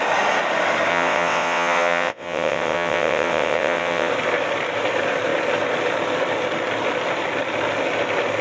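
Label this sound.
blender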